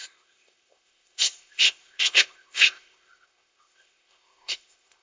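Black-crowned night heron chicks calling to be fed, with short calls. A quick run of four loud calls comes about one and a half seconds in, and one more follows near the end.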